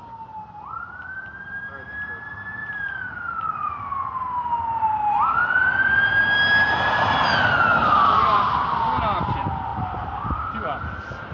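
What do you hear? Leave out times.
Emergency vehicle siren on a slow wail.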